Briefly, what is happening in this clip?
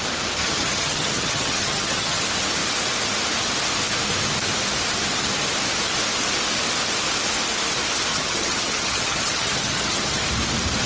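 Steady rain falling in a thunderstorm.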